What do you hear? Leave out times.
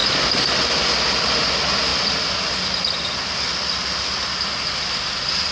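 Farm tractors and a JCB Fastrac with flail mowers mounted, driving past in convoy.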